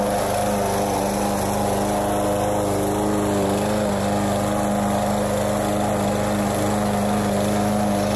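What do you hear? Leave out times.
Petrol walk-behind rotary lawn mower running steadily while cutting grass, its engine holding an even pitch and level.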